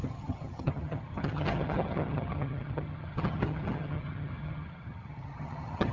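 Aerial fireworks shells bursting: a run of booms with rumbling echoes, clustered in quick volleys, and a sharp bang near the end.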